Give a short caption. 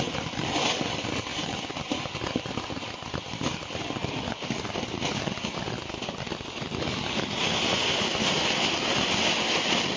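Low-noise ground fountain fireworks spraying sparks: a continuous hiss peppered with fine crackling.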